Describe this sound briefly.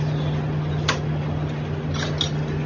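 Scattered metallic clinks and taps of steel valve-train parts being handled on a six-cylinder diesel cylinder head.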